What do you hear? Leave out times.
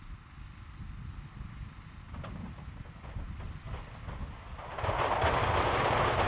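A shipping container packed with 75 mm colour aerial shells burning and going off en masse.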